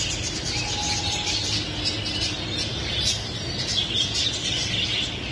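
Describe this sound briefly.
Many caged songbirds chirping and twittering at once in a dense, unbroken chorus.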